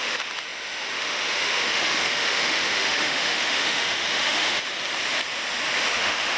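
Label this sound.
waterfall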